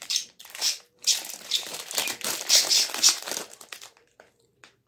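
Thin clear plastic bag crinkling in irregular rustles as it is handled and set down, stopping about four seconds in.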